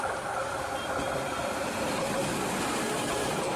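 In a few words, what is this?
train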